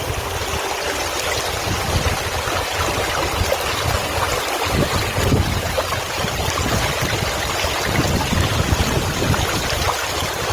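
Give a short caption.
Shallow snowmelt mountain stream rushing and gurgling over stones in a steady hiss.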